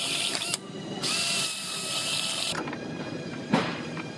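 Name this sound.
cordless drill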